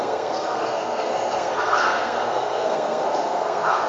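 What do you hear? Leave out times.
Outdoor ambience: a steady background hiss with small birds chirping in short, high calls throughout and a few rapid trills.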